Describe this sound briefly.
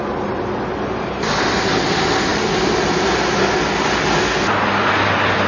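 Heavy lorries driving past in a convoy, engines and tyres running steadily as road traffic noise. The sound changes abruptly several times as the footage cuts between shots.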